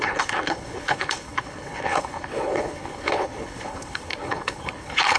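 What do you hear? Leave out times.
Irregular sharp snaps and crackles of dry sticks and leaf litter.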